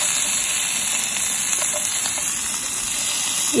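Beef kebabs sizzling in a frying pan on a portable gas stove, a steady hiss.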